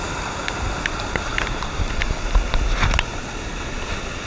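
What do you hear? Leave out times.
Storm floodwater rushing out of a rusty culvert pipe and cascading down a rocky gully, a steady noisy rush.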